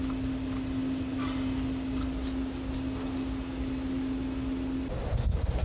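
A steady machine hum with one low tone, like a kitchen fan or appliance motor, starting suddenly and cutting off about five seconds in; irregular low rumbling thumps follow.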